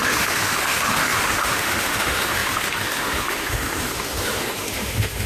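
Water running and trickling steadily, easing off slightly toward the end.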